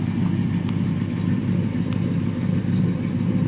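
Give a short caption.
A 1985 GMC pickup's engine idling steadily.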